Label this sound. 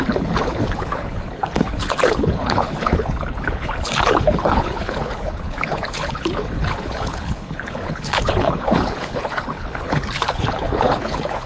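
kayak paddle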